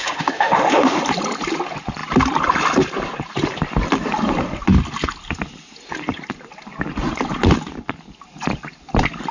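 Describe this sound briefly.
Kayak paddling heard from inside the cockpit.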